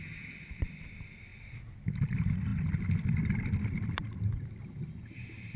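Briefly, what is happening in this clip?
Scuba diver breathing through a regulator underwater.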